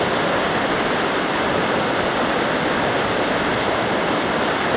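Small rocky mountain stream running over stones: a steady rush of flowing water.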